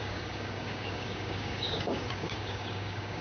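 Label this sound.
spray gun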